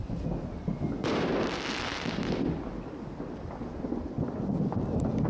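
Fireworks booming in the distance with a rolling, thunder-like rumble. About a second in comes a loud crackling hiss lasting about a second, and there are several sharp cracks near the end.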